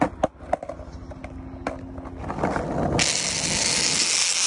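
Skateboard wheels rolling on asphalt with a few sharp knocks early on, then, about two and a half seconds in, a loud, dense crackle of bubble wrap popping rapidly under the wheels.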